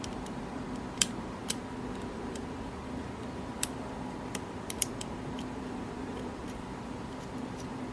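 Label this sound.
lock pick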